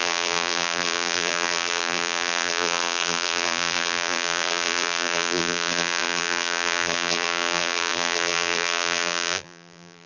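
Tomato sauce sizzling in a frying pan, a steady crackling hiss that cuts off abruptly near the end.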